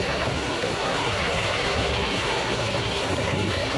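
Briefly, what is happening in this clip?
Yanmar AW82V rice combine harvester running steadily at a distance: an even engine rumble with a hiss over it, holding steady without pauses.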